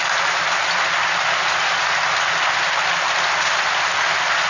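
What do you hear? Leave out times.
Steady rain falling: an even, bright hiss with occasional sharp drop ticks, unchanging throughout.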